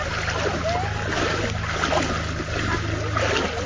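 Shallow seawater sloshing and trickling around wading legs, with a steady low hum underneath.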